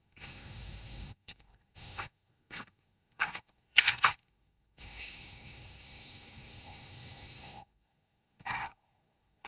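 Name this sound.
spray can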